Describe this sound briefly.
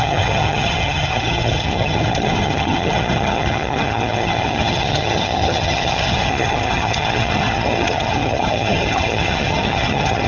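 Underwater sound from a scuba dive.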